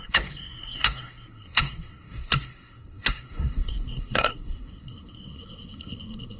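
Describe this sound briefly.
Hammer blows on the wooden slab form and its stakes.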